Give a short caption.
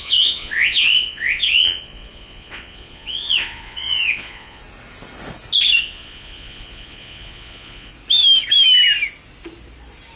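Caged Chinese hwamei singing: loud, varied whistled phrases broken by short pauses, ending in a fast run of repeated notes.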